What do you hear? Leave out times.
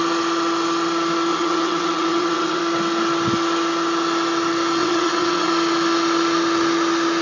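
Black & Decker KX1600 1400 W heat gun running steadily: a constant fan-motor hum and whine over the hiss of blown air.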